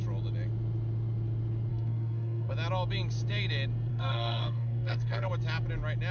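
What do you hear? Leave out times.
Sixth-generation Chevrolet Camaro SS V8 heard from inside the cabin at a steady, gentle cruise: a loud, even low exhaust drone, from an exhaust with no quiet mode.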